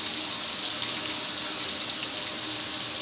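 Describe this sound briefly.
Water sprayed from a hand-held nozzle onto a gas grill, splashing steadily on its metal lid and control panel and running off in streams.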